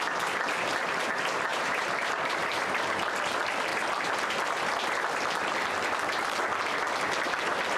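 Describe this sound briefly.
Large outdoor crowd applauding steadily.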